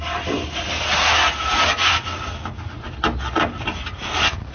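Rubbing and scuffing handling noise from a hand close to the microphone, with a few sharp clicks in the second half.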